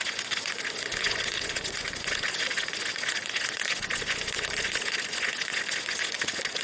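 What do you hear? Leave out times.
Underwater ambience: a steady, dense crackling hiss full of fine clicks.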